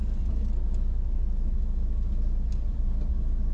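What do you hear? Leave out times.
Car engine and tyre noise heard from inside the cabin as the car creeps along a wet cobbled street, a steady low rumble.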